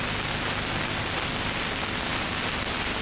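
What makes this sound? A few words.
film soundtrack noise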